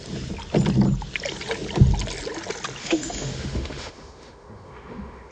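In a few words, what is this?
kayak paddle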